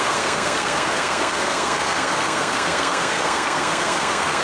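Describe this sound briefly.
Shallow, clear river flowing over a stony bed: a steady rush of running water that holds an even level throughout.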